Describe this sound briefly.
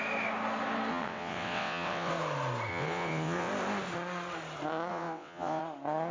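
Rally cars at full throttle on a hillclimb stage, the engine note climbing and dropping sharply with each gearshift and lift for the bends.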